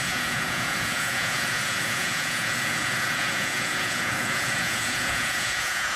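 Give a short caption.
Cessna Citation Bravo's twin Pratt & Whitney Canada PW530A turbofans running at taxi power, a steady jet rumble with a high whine.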